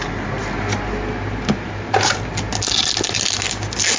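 Topps Premier Gold football trading cards being flipped through by hand. It is faint at first, then from about two seconds in there is a run of snaps and crinkly sliding as cards are pushed past one another, loudest near the end.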